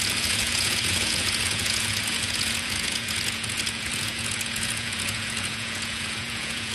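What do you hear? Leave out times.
Electric model trains running on the layout's track: a steady hum with a rattling, clicking rush of wheels over rail joints and points.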